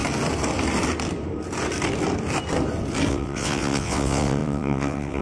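Industrial double-shaft shredder running, its toothed cutter discs gripping and grinding a rubber tire with irregular crunching and scraping.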